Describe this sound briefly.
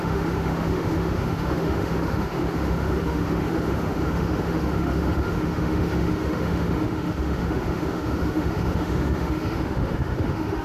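A vehicle engine running at a steady pitch under way, a constant hum with no breaks or changes in speed.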